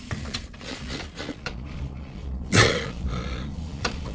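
Socket wrench working a bolt under the car's rear suspension: scattered light ratchet clicks, with a brief louder rush of noise about three seconds in.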